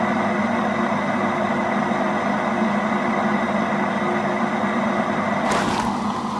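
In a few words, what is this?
hum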